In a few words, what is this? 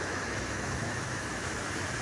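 rain and floodwater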